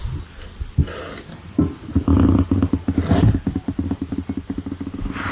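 Diesel suction hose gurgling in the drum as fuel is drawn up: a fast run of pops begins about one and a half seconds in and gradually fades, over a steady high hiss.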